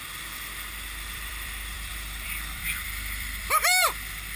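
Steady low drone of a 54-foot custom Carolina sportfishing boat running under way, engine rumble mixed with wind and rushing wake water. Near the end comes a short, loud squeak, twice in quick succession, each sweeping up and then down in pitch.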